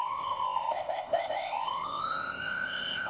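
Police car siren sounding as the patrol car passes, with a rising wail, a few quick yelps in the middle, then a long slow rising wail that starts over near the end.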